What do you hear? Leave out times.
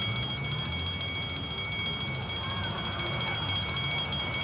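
Street traffic with a Routemaster double-decker bus's diesel engine running as it pulls away, under a steady high-pitched whine from the early home video recording.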